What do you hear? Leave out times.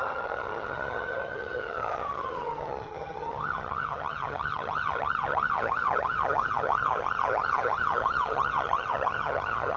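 Motorcade sirens from a traffic-police escort car and an ambulance: a fast warbling yelp.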